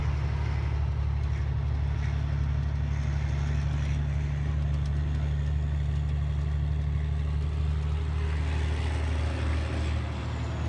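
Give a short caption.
1996 Mack CH's Mack E7 diesel running through straight pipes with no muffler, a loud, steady, deep drone heard from the cab as the truck drives.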